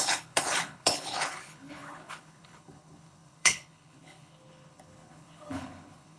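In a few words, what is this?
spoon and jar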